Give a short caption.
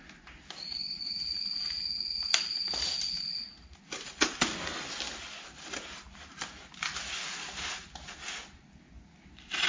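Plastic shipping wrap and tape on a package being cut with a blade and torn open: scattered clicks and crinkling.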